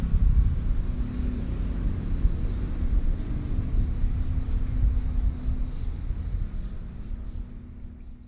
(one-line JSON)
{"title": "宜蘭市凱旋里, Yilan County - under the railroad tracks", "date": "2014-07-22 10:57:00", "description": "Traffic Sound, Trains traveling through, below the railroad tracks\nSony PCM D50+ Soundman OKM II", "latitude": "24.74", "longitude": "121.76", "timezone": "GMT+1"}